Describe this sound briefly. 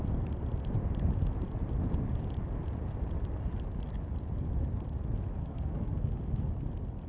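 Wind buffeting the microphone of a GoPro camera riding a high-altitude balloon payload in flight.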